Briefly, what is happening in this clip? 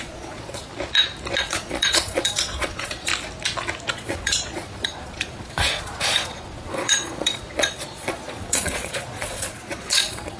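Wooden chopsticks clicking and scraping against a ceramic bowl of fried rice in many short, irregular taps while the food is eaten, with close-up eating sounds between.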